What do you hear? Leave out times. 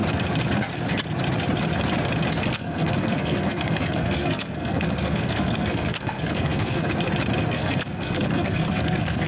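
An engine running steadily.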